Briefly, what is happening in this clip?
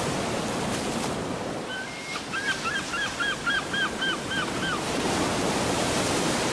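Ocean surf breaking and washing, its noise swelling and easing in waves.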